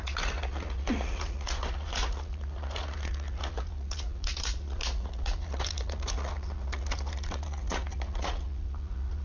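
Clear plastic packaging crinkling and crackling as it is handled, with many short sharp clicks scattered through, over a steady low hum.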